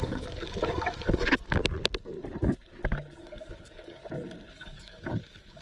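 Water splashing and sloshing, with a few sharp knocks about two seconds in. After that it turns quieter and muffled, with only occasional low thumps.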